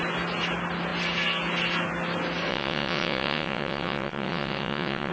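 Sawmill machinery and conveyors running: a steady low motor hum under a constant noisy mechanical rush.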